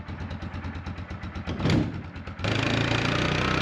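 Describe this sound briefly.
Quad bike engine starting and running in a string of short cuts, with sharp knocks and clunks from loading pipe and hitching a trailer.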